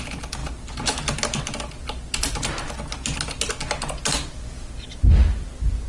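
Typing on a computer keyboard: a run of irregular key clicks as a terminal command is typed, with a dull low thump near the end.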